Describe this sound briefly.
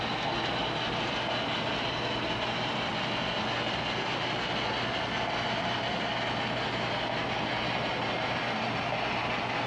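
O scale model trains running on the layout: a steady rolling rumble and whir of wheels on rail.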